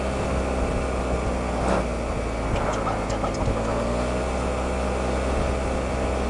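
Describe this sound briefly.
Triumph Explorer motorcycle's three-cylinder engine running under way.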